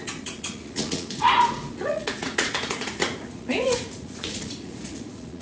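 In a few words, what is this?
dog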